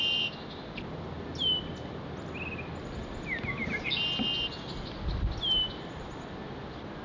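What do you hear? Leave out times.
Songbirds calling: repeated short, sharp chips and brief trills.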